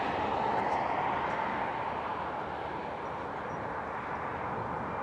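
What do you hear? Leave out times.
Airbus A300-600ST Beluga's two GE CF6-80C2 turbofan engines at takeoff power, a steady jet roar as the aircraft rolls down the runway.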